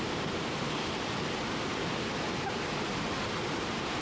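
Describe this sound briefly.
Small mountain-beck waterfall pouring into a rock pool: a steady, even rush of falling water.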